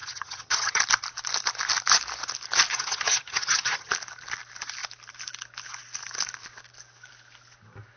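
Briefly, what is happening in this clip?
A trading card pack's wrapper being torn open and crinkled by hand.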